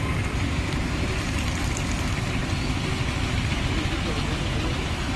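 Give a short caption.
Buses running past on a rain-soaked road: engine rumble and tyre hiss over steady rain.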